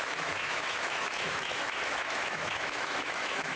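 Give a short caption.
Audience clapping and applauding steadily.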